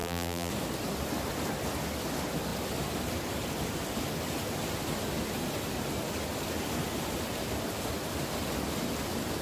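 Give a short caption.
Steady rush of fast-flowing water at a waterfall or river, an even noise that holds constant without breaks.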